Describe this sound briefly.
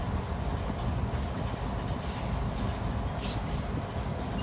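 Diesel locomotive running along the track, heard from its front platform: a steady engine rumble with the wheels clicking over rail joints.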